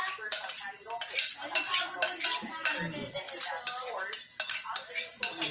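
A utensil scraping and tapping against the inside of a plastic mixing bowl in repeated quick, irregular strokes, a few each second, as a thick, creamy ice-cream mixture is scraped out into a plastic tub.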